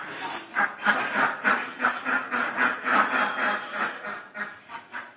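A flock of domestic ducks quacking, many short calls overlapping in an irregular stream.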